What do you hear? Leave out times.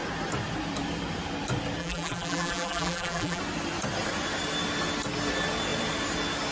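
Hex key clicking against the metal cable connector of a welding power source as the positive cable is tightened into its output socket: about seven short, sharp metallic clicks, irregularly spaced, over a steady low hum.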